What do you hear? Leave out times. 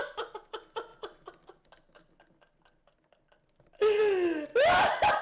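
A man laughing uncontrollably in three long fits. Each fit starts loud with a high, squealing whoop and trails off into rapid, fading ha-ha pulses, with a brief near-silent gap before the last one.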